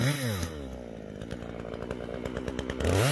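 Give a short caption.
Gas chainsaw with a 20-inch bar cutting through a log, the engine pitch repeatedly sagging under load and recovering.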